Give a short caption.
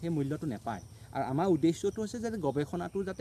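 A man talking, with short pauses between phrases.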